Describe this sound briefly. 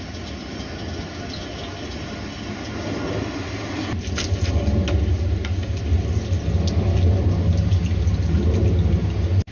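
Water from a garden hose running into the water tank of a miniature steam traction engine, swelling louder as it goes.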